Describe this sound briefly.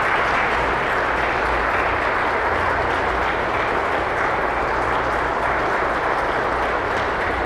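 Audience applauding in a large, reverberant cathedral.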